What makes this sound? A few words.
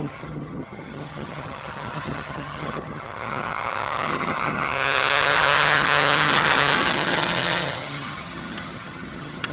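rally car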